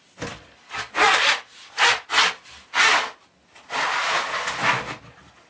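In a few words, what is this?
wood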